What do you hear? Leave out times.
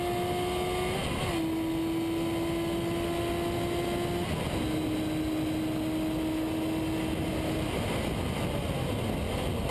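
Vehicle engine on a hard lap, its note climbing under full throttle and dropping at each upshift.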